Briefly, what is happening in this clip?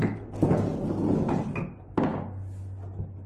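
Small wooden dumbbells knocking and scraping on a wooden floor as a dog noses and handles them.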